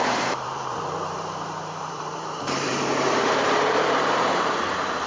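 Road traffic noise that swells and fades, with abrupt jumps in level, over low sustained notes that step to a new pitch every second or two.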